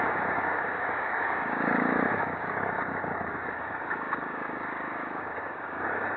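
Shineray 250 quad ATV's single-cylinder engine running while riding, under a steady rush of wind and tyre noise. The engine picks up briefly about one and a half seconds in and again near the end.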